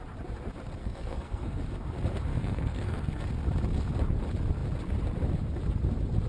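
Wind buffeting the microphone of a skier's action camera while moving down a ski slope, a low rushing rumble that grows louder as speed builds.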